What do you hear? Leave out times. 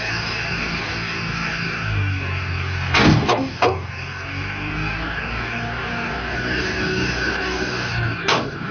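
Caterpillar wheel loader's diesel engine running and revving up and down under load as it works to move an old truck that has sat stuck for decades, with several sharp metallic knocks along the way.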